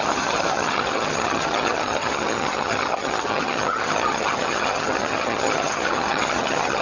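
Steady, even rushing noise with no voices and no clear tone.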